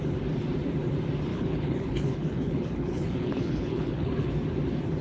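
Airbus A321 in flight heard from inside the cabin: a steady, loud roar of jet engines and rushing air, deepest in the low end, without change.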